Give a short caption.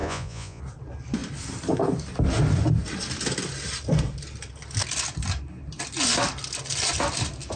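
Table knife spreading butter over corn cobs on a foil-lined baking tray: irregular scrapes and light taps of the blade, with the foil crinkling.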